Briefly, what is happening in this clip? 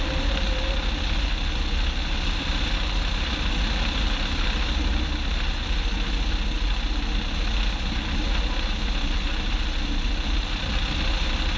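Loud wind rushing over the microphone mixed with the 1946 Luscombe 8A's engine and propeller running on approach to landing.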